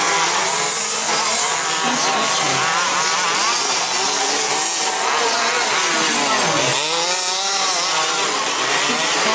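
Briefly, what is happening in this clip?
A pack of 1/10-scale electric 2WD RC buggies racing on a dirt track, several motors whining at once, their pitch rising and falling as the cars accelerate and brake through the corners.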